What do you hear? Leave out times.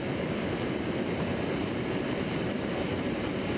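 Powered parachute's engine and pusher propeller running steadily in flight, heard from the seat with air rushing past.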